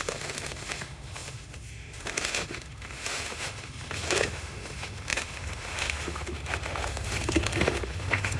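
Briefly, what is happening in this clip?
Irregular crinkling and rustling of plastic and potting soil handled by hands, over a steady low hum.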